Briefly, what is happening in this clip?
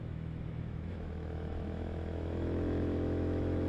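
Honda C90 step-through motorcycle, fitted with a Chinese-made replacement engine, running under way.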